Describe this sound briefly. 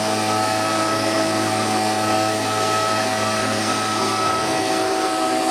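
Oleo-Mac backpack power mist blower with a Cifarelli two-stroke engine running steadily at high throttle, its fan blowing a constant rush of air as it sprays a fine mist.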